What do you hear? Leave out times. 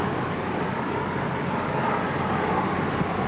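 Barge engine running with a steady drone.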